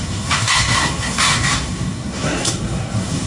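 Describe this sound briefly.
A long sashimi knife scraping along a plastic cutting board as it is pushed in zigzag strokes between a flounder fillet's skin and flesh to strip the skin, in irregular bursts of scraping and rasping.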